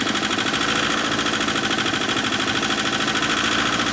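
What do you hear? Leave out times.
Perkins diesel engine of a Wacker Neuson ST45 skid steer in a runaway, running at high speed on its own oil and not stopping with the key.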